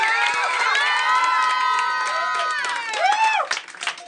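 Crowd cheering at the end of a band's set: several voices whooping together in long held yells, then a shorter yell near the end.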